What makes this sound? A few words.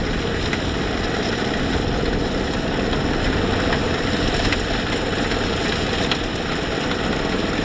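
combine harvester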